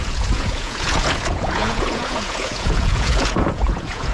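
Wind buffeting the microphone over open sea, with water washing and slapping against a small boat's hull in irregular gusts and surges.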